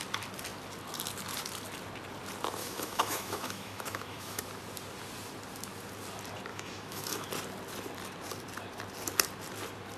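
Handling a nylon crossbody bag on its plastic wrapper: scattered rustling and crinkling of fabric and plastic sheet, with small sharp clicks as the bag's front buckle is fastened, the sharpest about nine seconds in.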